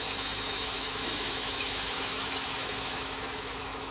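Steady sizzling hiss of a frying pan on an induction cooker while a white liquid is poured into it, with a faint steady hum underneath.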